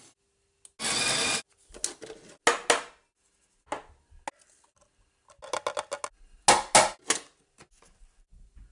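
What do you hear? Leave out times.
A run of separate sounds from brewing coffee with an AeroPress.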